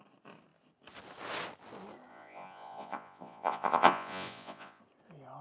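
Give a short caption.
Handling noises from work on a large RC jet fuselage: scattered scrapes and knocks.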